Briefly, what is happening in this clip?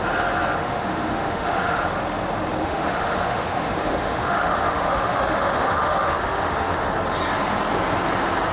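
Power Stroke diesel of a 1997 Ford Super Duty bucket truck running steadily with its PTO engaged, driving the hydraulic pump that swings and raises the aerial boom.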